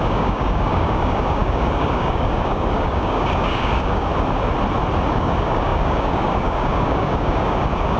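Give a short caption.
Weight-shift ultralight trike in cruising flight: its rear-mounted engine and pusher propeller running steadily under a loud rush of wind over the microphone.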